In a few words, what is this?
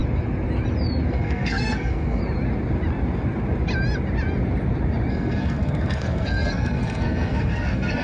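bird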